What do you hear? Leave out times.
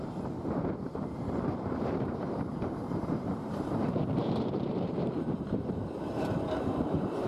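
Double-deck heritage tram passing close by on street track.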